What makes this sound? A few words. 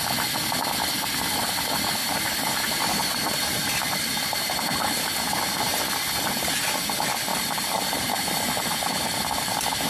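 boiling water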